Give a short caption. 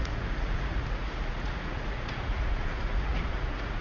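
Forest fire burning through undergrowth.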